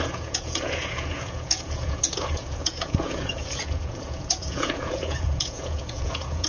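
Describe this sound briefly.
Chicken wing tips cooking in a thick sauce in a pan, a steady simmering sizzle over a low hum.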